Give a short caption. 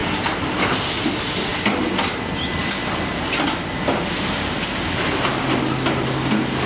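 Automatic sack-packing machinery running.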